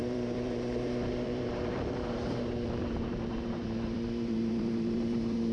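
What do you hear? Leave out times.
Honda CBR600RR's inline-four engine running steadily at cruising revs under wind rush.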